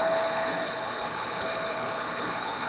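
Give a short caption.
Steady whirring of a small electric motor, with a thin whine over it that fades out and back in several times.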